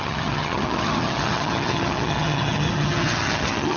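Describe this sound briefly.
A dog barking in short bursts.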